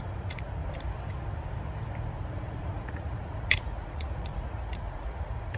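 Utility knife blade scraping and scoring a copper trace on a flasher relay circuit board: a scatter of short scratches and clicks, the sharpest just before four seconds in, over a steady low hum.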